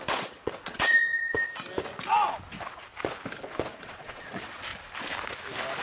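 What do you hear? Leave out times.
Glock 34 9mm pistol fired in rapid strings.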